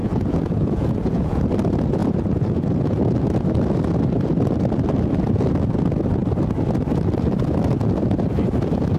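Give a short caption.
Strong thunderstorm wind buffeting the microphone in the core of a downburst: a steady, dense low noise with rapid fluttering and no let-up.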